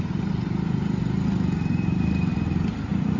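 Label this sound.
truck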